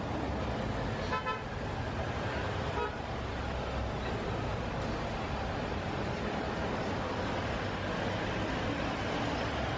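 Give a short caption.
City street traffic: vehicle engines running and passing.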